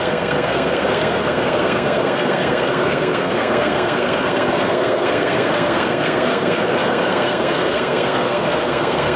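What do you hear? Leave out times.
Compact tractor's engine running steadily under load as its PTO drive line turns a potato digger, the digger's conveyor rattling and clattering as it lifts soil and potatoes.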